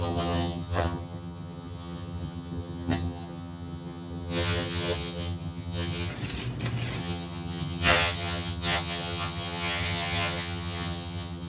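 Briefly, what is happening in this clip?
A rooster crowing a few times.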